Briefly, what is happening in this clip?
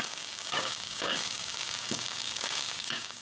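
Egg frying in a mini cast iron skillet, sizzling steadily, with repeated scrapes and taps of a metal utensil against the pan as the egg is pushed around.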